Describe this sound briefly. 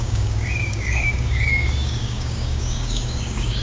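Small birds chirping in short, quick calls over a steady low hum.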